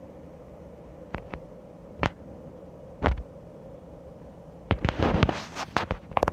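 Handling noise: irregular sharp clicks and knocks, with a burst of crackling rustle about four and a half seconds in, over a faint steady hum.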